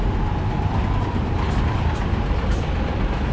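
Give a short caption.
City road traffic: a steady low rumble of passing vehicles.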